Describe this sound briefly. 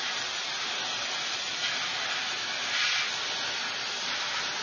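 MultiPro LCM 2500 laser cutting machine cutting sheet metal, a steady hiss with only small rises and dips in level.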